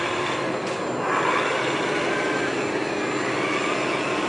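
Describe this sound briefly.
Radio-controlled model construction machines running.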